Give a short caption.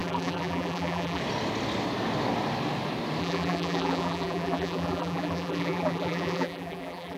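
Street noise of many people talking together over a running motor vehicle engine.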